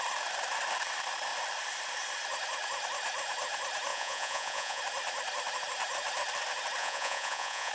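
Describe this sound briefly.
SeeMeCNC Orion delta 3D printer running, sped up tenfold: its stepper motors and effector cooling fan come out as a steady high-pitched whirring hiss with a few held tones.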